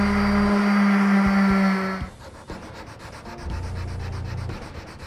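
Orbital sander running with a steady motor hum and sanding hiss on the hardwood end of a mallet head; it shuts off abruptly a little over one and a half seconds in. After that come quieter, evenly repeated scratchy rubbing strokes on the wood.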